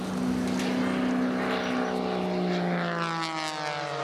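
Extra 260 aerobatic monoplane's propeller engine droning during its display, with a steady tone whose pitch falls smoothly over the second half.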